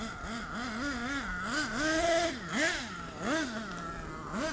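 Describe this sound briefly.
Radio-controlled car's motor revving up and down over and over as it is driven in short bursts, its pitch rising and falling with the throttle.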